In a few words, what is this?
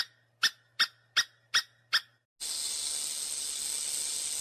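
lion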